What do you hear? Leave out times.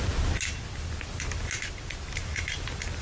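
Hand-held pet nail clipper cutting a dog's nails: a series of sharp, irregular clicks, often two in close succession, with pauses between nails.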